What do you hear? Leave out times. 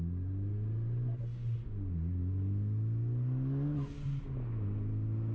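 Ford Focus ST's 2.0-litre turbocharged four-cylinder breathing through an MBRP aluminized cat-back exhaust and catless downpipe, heard from inside the cabin.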